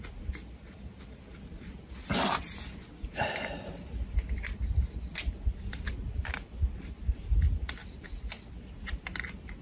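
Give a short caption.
Light clicks and taps of hand tools and small metal parts while a wing mower's carburetor is being taken apart.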